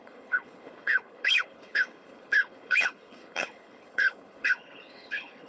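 Blue-footed booby calling: a rapid series of short, repeated calls, about two a second.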